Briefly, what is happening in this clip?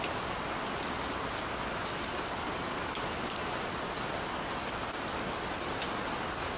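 Steady rain falling, with scattered sharp ticks of single drops over the even wash.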